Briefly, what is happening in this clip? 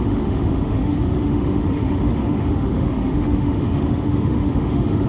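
Steady cabin noise of an Airbus A320 during its descent: the drone of the underwing jet engine and rushing airflow, with a steady low hum throughout.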